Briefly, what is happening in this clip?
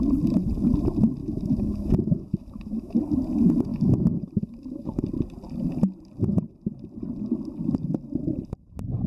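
Muffled underwater rumble and gurgling of water moving around a submerged camera.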